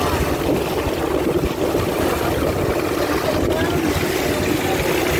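Wooden river boat under way at speed: a steady rush of water along the hull and wind buffeting the microphone, with faint voices on board.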